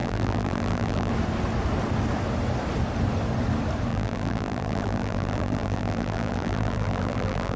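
A motor running steadily with a low, even hum, under outdoor wind noise.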